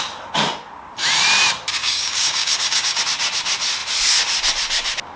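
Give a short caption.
Ryobi cordless drill-driver running in repeated bursts as it drills pilot holes and drives screws into fibreboard, each burst opening with a rising whine as the motor spins up, the last few short.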